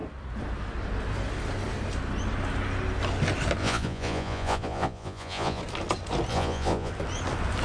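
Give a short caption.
Rigid clear plastic clamshell packaging crackling, clicking and clattering as it is handled and tossed, with many sharp snaps over a steady low rumble.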